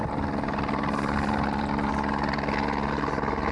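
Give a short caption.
Helicopter in flight with a load slung beneath it.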